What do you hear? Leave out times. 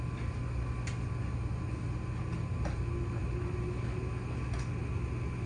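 Running noise inside an E257 series 0 limited express train car at speed.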